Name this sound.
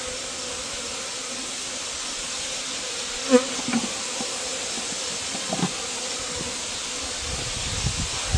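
honeybees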